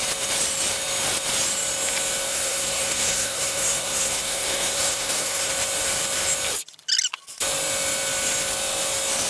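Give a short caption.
A pen blank spinning on a wood lathe, cut by a hand-held turning tool: a continuous scraping hiss of the tool on the blank over a steady hum.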